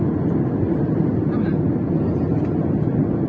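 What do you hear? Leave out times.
Steady jet airliner cabin noise in cruise: a low, even rush of engines and airflow.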